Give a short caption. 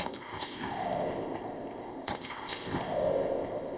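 Gas-piston Sig Sauer 516 Patrol rifle firing 5.56 rounds one at a time.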